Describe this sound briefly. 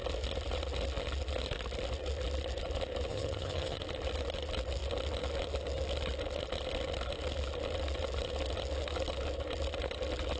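Steady wind rush and rumble on an action camera's microphone as a road bike descends a gravel road at speed, with the tyres rolling over the loose surface.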